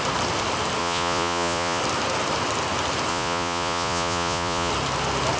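Heavy rain falling steadily: an even hiss, broken by scattered sharp ticks of single drops.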